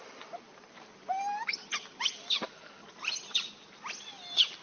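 Young pig-tailed macaques squeaking: a run of short, high-pitched sweeping squeals, roughly one every half second from about a second in.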